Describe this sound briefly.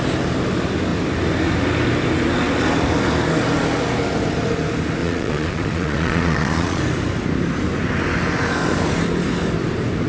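Steady road traffic from a busy multi-lane city street.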